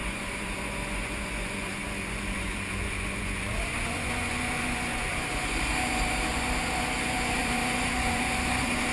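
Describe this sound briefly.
V8 engine of a tunnel-hull jet boat running steadily under way.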